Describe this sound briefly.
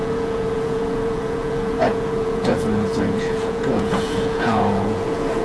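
A steady hum with a single constant tone, unchanging throughout.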